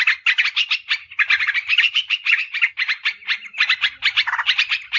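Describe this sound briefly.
Yellow-vented bulbuls (trucukan) calling in a rapid, unbroken stream of chattering notes, densely packed and overlapping.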